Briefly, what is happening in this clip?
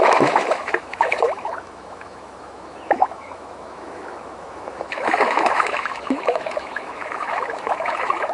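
Bursts of water splashing as a hooked trout is brought to hand and handled at the surface.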